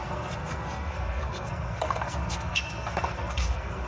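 Tennis ball struck by racket strings during a baseline rally: sharp hits near the start, about two seconds in and just after three seconds, over a low, steady stadium background.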